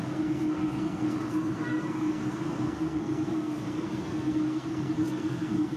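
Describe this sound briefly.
Steady drone of an MBTA Red Line subway car heard from inside the car, a low hum with a constant tone running under it.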